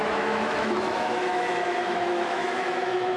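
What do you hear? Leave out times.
Porsche 911 GT3 Cup race car's flat-six engine running hard through a corner.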